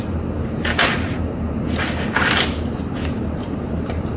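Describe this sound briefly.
Paper pages of a handmade journal being turned by hand, eco-dyed card-weight sheets rustling and swishing.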